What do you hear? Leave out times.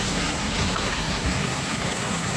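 Fountain water splashing and falling into its pool: a steady, even rushing noise, with a faint low hum underneath.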